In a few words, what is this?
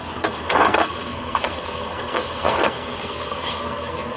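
knocks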